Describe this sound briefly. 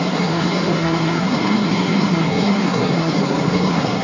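Circular sawmill machinery running steadily with no log in the cut: the big head saw blade spinning and its drive and conveyor humming.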